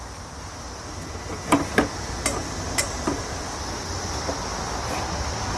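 A few sharp metallic clicks and clinks, clustered about one and a half to three seconds in, as a car's windshield wiper arm is loosened and worked off its spindle by hand.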